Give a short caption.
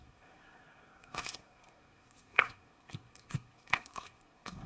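Hands mixing and stretching old slime.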